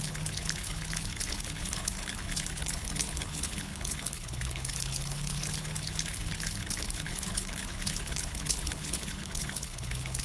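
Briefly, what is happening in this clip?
Rain falling on a brick patio and potted plants: a steady patter of many fine drop ticks.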